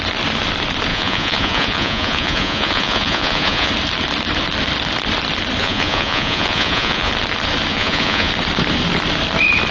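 Steady rain falling on wet paving, with many individual drops clicking sharply. Near the end comes a brief high-pitched tone.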